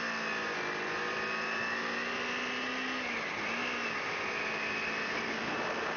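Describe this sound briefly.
Kawasaki Ninja 250 parallel-twin engine running while riding.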